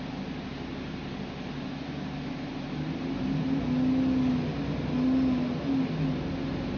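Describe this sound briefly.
Alexander Dennis Enviro 400 double-decker bus heard from inside the lower deck.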